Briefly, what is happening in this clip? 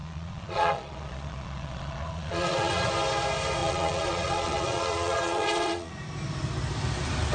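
Diesel freight locomotive sounding its air horn for a grade crossing: several long chord blasts broken by short toots, over the low rumble of the engines.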